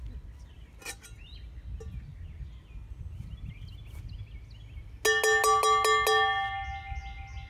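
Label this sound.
metal noisemaker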